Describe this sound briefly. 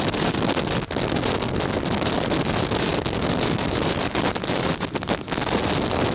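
Steady wind rush on the microphone of a camera mounted on a moving motorcycle, mixed with road and engine noise at cruising speed.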